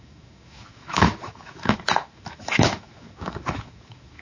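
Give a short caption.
Plastic DVD cases being handled and set down on a bed.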